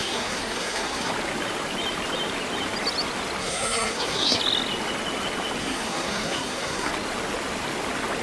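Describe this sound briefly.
Nature ambience: a steady rush of running water.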